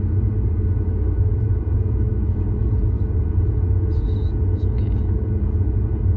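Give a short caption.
Cabin noise of a Boeing 737 MAX 9 taxiing, heard from a window seat over the wing: its CFM LEAP-1B engines at low thrust give a steady low rumble, with faint steady whining tones above it.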